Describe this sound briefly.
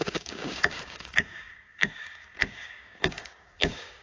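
Wedges being hammered into a crack in a log to split it lengthwise.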